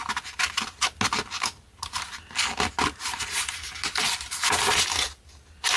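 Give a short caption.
A sheet of paper rustling and crinkling in the hands as a decorative paper clip is slid onto its corner and the paper is bent, in many short scratchy bursts.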